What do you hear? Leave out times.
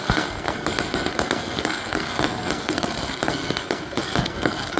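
Fireworks display.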